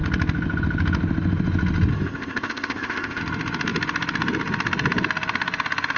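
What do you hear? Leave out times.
Two-wheel walking tractor's single-cylinder diesel engine running steadily while it tows a trailer loaded with rice sacks.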